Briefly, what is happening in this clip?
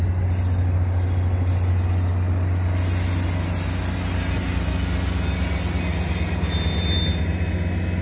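Caltrain bilevel commuter train arriving along the platform.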